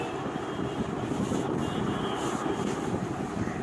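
Steady, fairly quiet background noise with a rough, grainy low texture, and faint thin high tones near the start and again around the middle.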